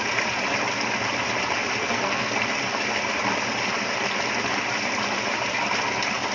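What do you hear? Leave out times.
Small petrol-engine water pump running, with rushing water.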